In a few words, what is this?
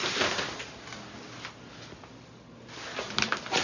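handling noise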